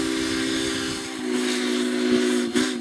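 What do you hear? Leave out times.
Steam whistle of Union Pacific 4-8-4 No. 844 sounding a chord of several tones in four blasts, long, long, short, long: the grade-crossing signal. A steady rushing noise runs underneath.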